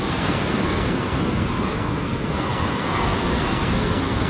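Ocean surf breaking and washing up a sandy beach, a steady rush of water.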